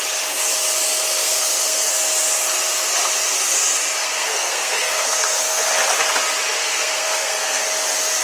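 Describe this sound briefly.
Shark Duo Slim upright vacuum cleaner running steadily while vacuuming a tiled floor: a constant motor rush with a steady whine on top, and brief clicks now and then.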